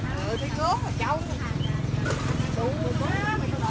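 People talking over a steady low mechanical drone, with a brief sharp rustle a little past halfway.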